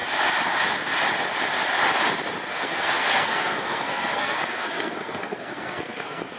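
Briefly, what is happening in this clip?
Jet engines of a Swiss Airbus A320-214 (CFM56-5B) on landing, going into reverse thrust.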